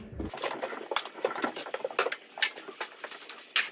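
Scattered light clicks, taps and rustles of small items being handled and set down on a workbench while it is tidied.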